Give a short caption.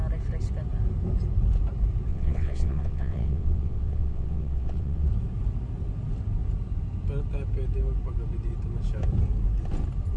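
Car cabin noise while driving: a steady low rumble of engine and road, heard from inside the car, with a few light knocks.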